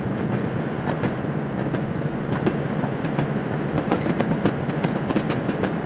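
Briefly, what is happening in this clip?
Pakistan Railways passenger train running, heard from the open door at the rear of the train: a steady rumble of wheels on the track with a continuous fine clatter over the rail joints and points.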